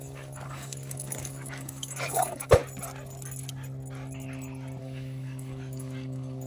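Dogs playing rough, with one sharp bark about two and a half seconds in, over a steady low mechanical hum.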